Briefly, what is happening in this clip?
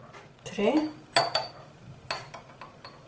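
Metal spoon clinking against a small glass jar while spoonfuls of olive oil are measured in.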